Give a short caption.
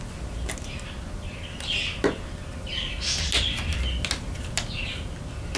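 Chisel-tip marker squeaking and scratching across the board in short, quick strokes as a letter is drawn.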